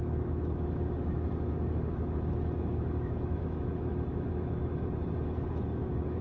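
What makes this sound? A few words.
bus engine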